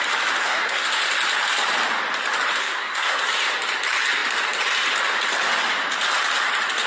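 Dense, continuous crackle of rapid gunfire in a firefight, many shots running together, loud and unbroken; it cuts off suddenly about a second before the end, leaving a much quieter background.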